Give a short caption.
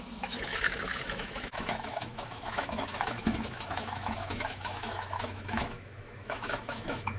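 Wire balloon whisk beating egg whites into meringue in a stainless steel bowl.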